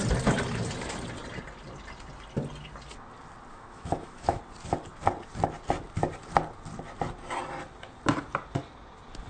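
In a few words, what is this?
knife chopping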